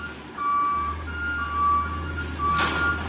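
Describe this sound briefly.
Peterbilt 320 front-loader garbage truck backing up.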